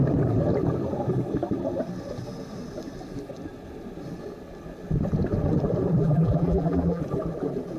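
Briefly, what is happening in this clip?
Scuba diver breathing through a regulator underwater.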